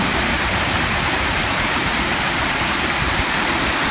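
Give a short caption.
Steady rushing of an artificial waterfall spilling over a rock cascade into a pool.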